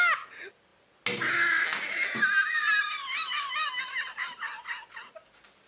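A person laughing hard. A short high-pitched burst comes first, then a brief pause, then a long run of laughter that trails off near the end.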